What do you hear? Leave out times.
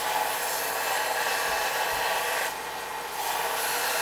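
Small tabletop belt grinder grinding the edge of a forged steel tomahawk head.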